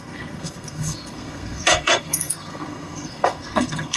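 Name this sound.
spoon and glass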